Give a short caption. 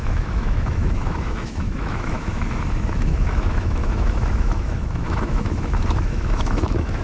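Wind rushing over an action camera's microphone on a mountain bike moving at speed, with steady tyre noise and frequent short rattles and knocks from the bike over rough trail.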